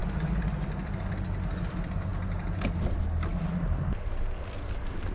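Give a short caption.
Pickup truck engine running steadily as it tows a bass boat on its trailer up a boat ramp, heard from the boat's deck, with a few short knocks.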